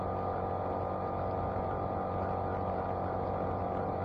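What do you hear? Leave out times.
Outboard motor of an Ankona Shadow Cast 16 skiff running steadily at high speed with the boat on plane, its pitch unchanging, over the rush of water off the hull.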